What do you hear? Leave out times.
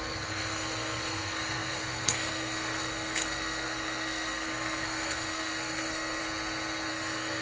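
Electric well pipe-pulling machine running with a steady hum as it draws the drop pipe up out of the well.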